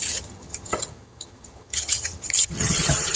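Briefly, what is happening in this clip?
Paring knife peeling ginger and garlic cloves by hand: the blade scrapes and papery skins tear and rustle in short strokes.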